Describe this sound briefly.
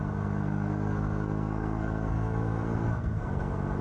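Yamaha XSR 125's single-cylinder four-stroke engine through its stock exhaust, heard from the rider's seat while riding.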